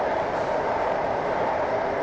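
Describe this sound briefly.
Alstom AS-14 metro train running at speed through a tunnel, heard from inside the car: a loud, steady rolling rumble of wheels on rail, with no pauses.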